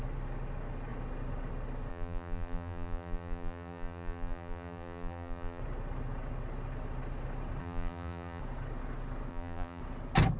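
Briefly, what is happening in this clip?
Semi-truck diesel engine idling steadily, heard from inside the cab.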